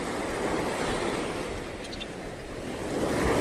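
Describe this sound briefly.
Small waves washing up on a sandy beach.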